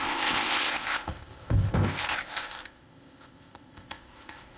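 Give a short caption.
Crumpled kraft packing paper crinkling and rustling as it is handled in an opened cardboard shipping box.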